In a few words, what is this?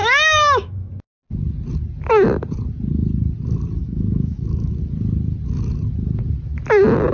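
cat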